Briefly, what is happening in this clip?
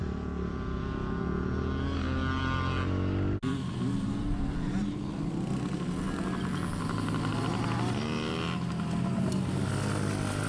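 Pit bike engine running as it is ridden, its note mostly steady with some rises and falls.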